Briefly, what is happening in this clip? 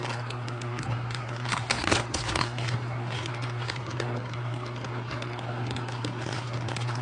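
Kitchen cooking sounds over a steady low hum.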